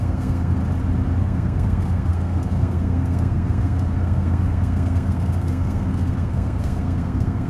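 Running noise heard from inside an Osaka Metro New Tram, a rubber-tyred automated guideway train, as it moves slowly along its concrete guideway. A steady low hum and rumble, with faint scattered ticks.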